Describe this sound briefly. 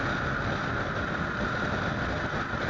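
Kawasaki ER-6f parallel-twin motorcycle riding at a steady speed: wind rushing over the action camera's microphone, mixed with engine and road noise.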